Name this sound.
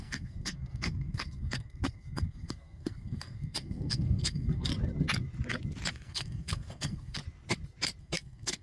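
hoe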